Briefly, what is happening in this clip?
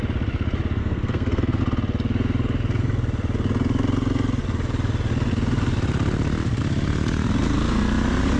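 KTM enduro dirt bike's engine heard up close from on the bike while riding a trail, its pitch repeatedly rising and falling as the throttle opens and closes.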